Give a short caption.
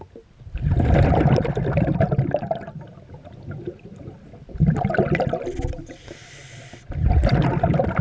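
Underwater breathing through a regulator.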